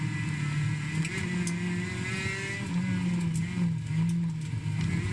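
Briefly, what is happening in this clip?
Rally car engine heard from inside the cabin, rising and falling in pitch as it accelerates hard and shifts through the gears, with occasional sharp knocks of gravel hitting the car's underside.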